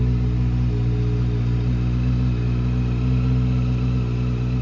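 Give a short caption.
Honda CBR650R inline-four engine with an SC-Project aftermarket exhaust, idling steadily just after starting.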